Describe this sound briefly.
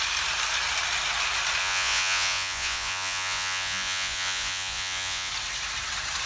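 Small battery-powered motor of a Tomy E5 Shinkansen toy train whirring, with its wheels rattling on plastic track.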